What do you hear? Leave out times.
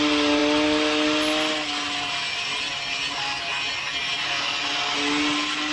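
Metabo angle grinder running continuously with an abrasive disc, grinding body filler off a car's steel sill panel. The motor's hum wavers and dips in pitch as the disc is pressed into the work, under a steady grinding hiss.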